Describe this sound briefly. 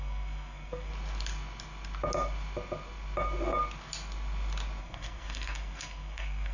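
Scattered light clicks and taps of a measuring cup against a mixing bowl and metal muffin tin as batter is scooped and poured into paper cases.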